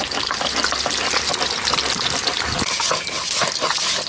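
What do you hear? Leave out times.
Ginger and garlic being ground to a paste on a flat grinding stone (sil-pata) with a hand-held stone roller: rough scraping of stone on stone with many irregular sharp clicks.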